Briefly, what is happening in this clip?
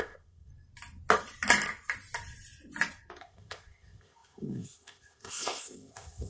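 Scattered plastic clicks, knocks and rubbing as the flexible plastic hose is handled and pushed onto the body of a JK-8 handheld vacuum cleaner, with the motor switched off.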